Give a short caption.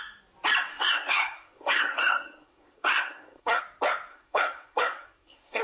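Pet dog barking again and again in short sharp barks, in play as it is handled.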